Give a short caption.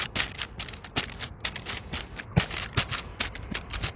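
Baking paper crinkling and rustling under hands that press and push cracker dough flat across a baking tray: an irregular run of light crackles and scrapes.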